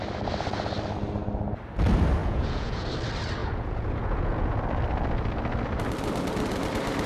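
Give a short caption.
Sustained machine-gun fire from attacking helicopters, with explosions.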